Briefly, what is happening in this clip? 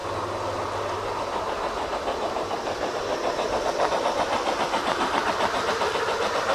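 G scale model train running on its track.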